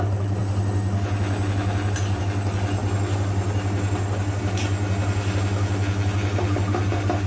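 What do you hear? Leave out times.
Meat grinder running with a steady, even low motor hum as it forces ground Oreo paste out through its plate.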